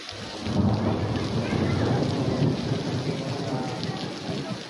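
Heavy rain pouring down on pavement, with a deep rumble that swells about half a second in and slowly dies away over the next few seconds.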